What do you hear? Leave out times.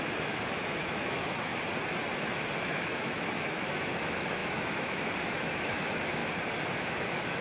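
Floodwater pouring over a rocky waterfall in full spate.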